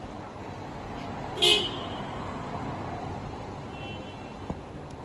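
A single short vehicle horn toot about one and a half seconds in, over steady background noise; a faint high beep follows a couple of seconds later.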